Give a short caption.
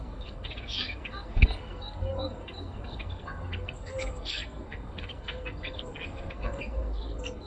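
Small songbirds chirping and twittering in short high calls.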